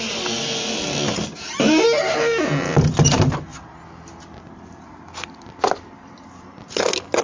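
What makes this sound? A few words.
fork scraping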